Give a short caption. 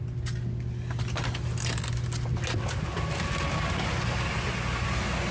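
Steady low machine hum throughout.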